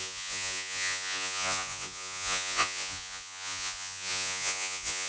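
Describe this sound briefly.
Thin disposable plastic gloves crinkling and rustling as hands handle a washing machine's drain pump filter.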